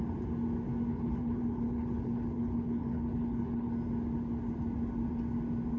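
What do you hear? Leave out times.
Boeing 737-8 MAX's CFM LEAP-1B jet engines heard from inside the cabin, a steady rumble with a steady hum.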